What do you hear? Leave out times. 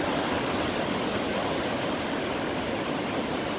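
Wind rushing through the leaves of a beech forest canopy.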